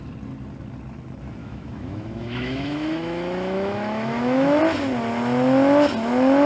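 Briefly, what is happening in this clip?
Toyota 1JZ inline-six in an early Corolla doing a drag-strip burnout.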